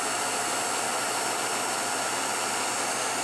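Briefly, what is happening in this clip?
Motor and cooling fan of a 1949 Revere P-90 8mm projector running steadily, with its chain drive turning.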